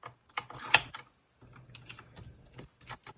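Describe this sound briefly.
A small screwdriver turning out screws from deep holes in a projector's plastic base: irregular light clicks and scrapes of the metal tip and the handled plastic housing.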